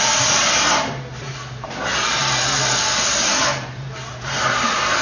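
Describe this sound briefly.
Steel card scraper, flexed and pushed along a wooden board, taking fine shavings in long scraping strokes.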